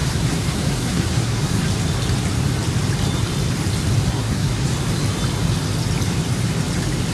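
Steady rush of water pouring and splashing into a goldfish tank.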